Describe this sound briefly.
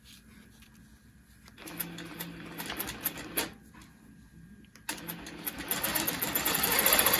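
Handi Quilter longarm quilting machine stitching along an acrylic ruler template.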